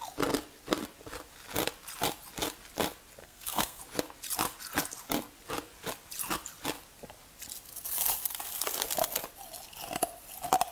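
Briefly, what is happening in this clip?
Hard crushed 'igloo' ice being bitten and chewed: a long run of crisp, sharp crunches coming one after another.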